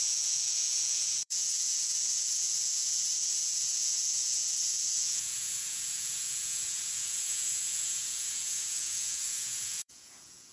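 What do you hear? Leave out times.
Clamp-lid stovetop pressure cooker venting steam through its weighted valve.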